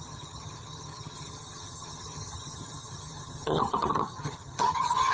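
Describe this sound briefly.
Butter, garlic and chopped mushrooms sizzling steadily in a stainless steel frying pan.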